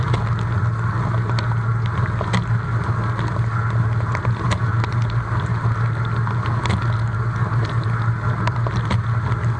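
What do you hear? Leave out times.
Dishwasher running mid-wash, heard from inside the tub: the wash pump's steady low hum under the constant rush of water spraying over the dishes and racks, with scattered sharp ticks of spray striking them.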